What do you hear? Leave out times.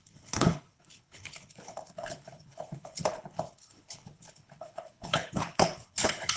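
Runs of quick, light clicking and rattling, broken by short pauses, as gloved hands work on hardware and plastic parts around the EGR valve in an engine bay.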